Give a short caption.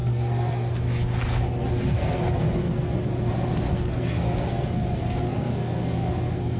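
Steady low motor hum with evenly spaced overtones, holding one pitch throughout. Handling noises over it.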